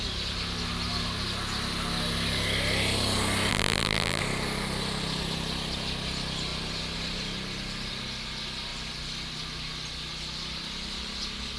Small village .Traffic Sound, Birdsong
5 September 2014, 18:08